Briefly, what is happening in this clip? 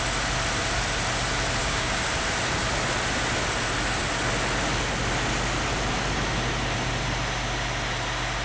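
A 3.4 m scale EC135 model helicopter in flight, heard from a camera mounted on top of it: the loud, steady drone of its engine and rotor with a high, steady whine.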